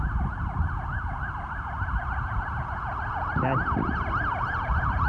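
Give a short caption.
Police car siren sounding.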